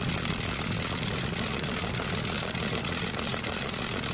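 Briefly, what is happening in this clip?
Messerschmitt Bf 109's V12 piston engine running just after it has caught, with a loud, rough note.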